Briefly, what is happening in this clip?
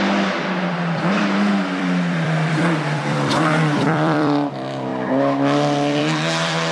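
Honda Civic hatchback race car engine at high revs as it passes, with several brief dips and small glides in pitch as the driver works the throttle through a bend.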